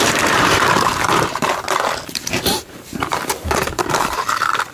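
Plastic poly mailer bag crinkling and rustling as hands reach inside and pull out the contents, busiest in the first half, followed by fainter clicks of plastic blister packs being handled.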